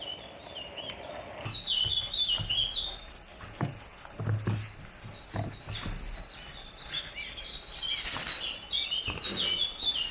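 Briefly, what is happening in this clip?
Small songbirds chirping and singing in short repeated phrases over a steady background hiss.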